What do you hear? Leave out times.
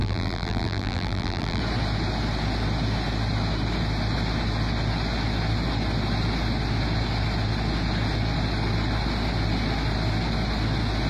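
Punni combine harvester running steadily as it cuts and threshes standing wheat, a dense mechanical drone from engine and threshing gear.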